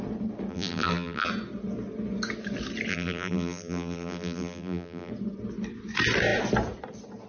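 A drink being poured from a drinking glass into a small plastic cup, a steady trickling splash, with a couple of light knocks of glass against cup between a half and one and a half seconds in. A loud clunk comes about six seconds in, then the pouring stops.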